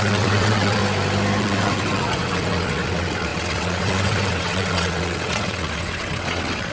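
Off-road 4x4 engine idling steadily at a low pitch, dropping away shortly before the end.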